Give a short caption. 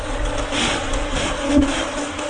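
Honey bees buzzing in a steady hum around their opened log hive, disturbed as comb is cut out. The hum swells louder several times.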